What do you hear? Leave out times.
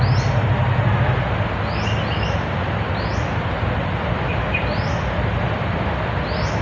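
Forest ambience.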